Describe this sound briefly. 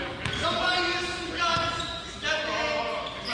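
Voices calling out in an echoing gymnasium during free throws.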